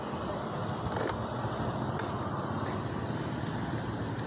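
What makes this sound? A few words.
scooter engine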